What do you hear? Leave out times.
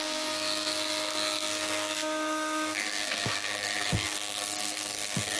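Woodworking machines milling boards: a table saw and a thickness planer running with a steady motor hum and the rushing noise of blades cutting wood.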